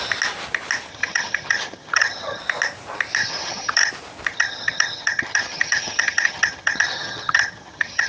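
Key clicks from typing on a smartphone's on-screen keyboard: a quick, irregular run of short taps, several a second, with brief pauses between words.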